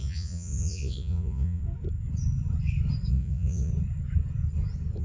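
Birds chirping in short scattered calls over a steady low rumble.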